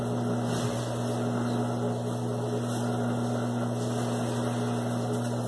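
Consul CWG12 top-loading washing machine giving a steady low electric hum while its drum and agitator stand still, paused at the start of the rinse stage.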